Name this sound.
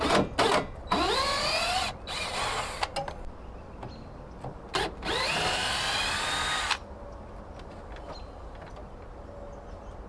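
cordless drill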